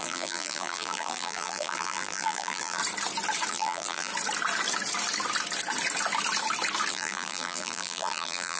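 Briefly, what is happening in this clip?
Water from a small pump-fed cement tabletop waterfall fountain, trickling and splashing steadily as it spills over the rock ledges into a stone-filled basin.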